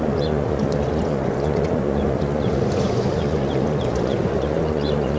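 Steady low rumble of a distant CSX mixed freight train rolling along the far shore, carried across the river, with a few faint high chirps over it.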